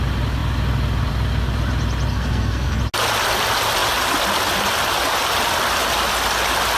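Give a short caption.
A steady low rumble with some hiss.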